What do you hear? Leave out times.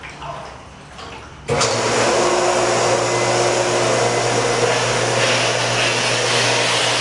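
Swimming-pool filter pump running: a loud, steady motor hum with a rushing-water noise.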